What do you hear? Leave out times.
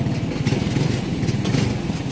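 Small motorcycle engine running steadily under way at an even, unhurried pace over a rough dirt road.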